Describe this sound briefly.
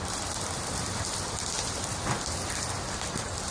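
Crackling fire ambience.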